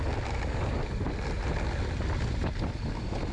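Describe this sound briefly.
Wind buffeting the camera microphone as a YT Jeffsy 29 mountain bike descends a dry dirt trail at speed, its tyres rolling over dirt and the bike rattling. The noise is steady and loud.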